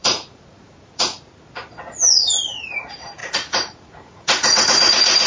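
African grey parrot making sharp clicks and a quick run of falling whistles, then a rapid rattling call lasting about a second near the end.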